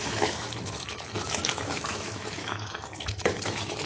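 Wooden spoon stirring chicken and cream in a hot karahi: wet, liquid stirring sounds over a steady hiss from the pan, with scattered short taps of the spoon against the metal.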